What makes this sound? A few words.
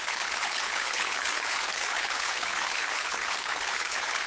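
applause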